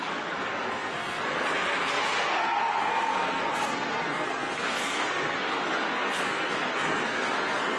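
Ice hockey play on an indoor rink: skate blades scraping and carving the ice in a steady rumbling wash, with occasional sharp clacks of sticks and puck. A short held tone rises above it about three seconds in.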